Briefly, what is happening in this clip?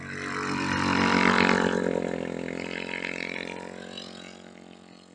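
Student formula car's 500 cc Royal Enfield single-cylinder engine revving up and falling back in repeated swells as the car slides around on dirt.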